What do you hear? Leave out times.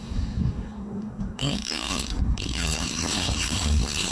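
Abu Garcia Black Max 3 baitcasting reel being taken apart by hand: two sharp clicks.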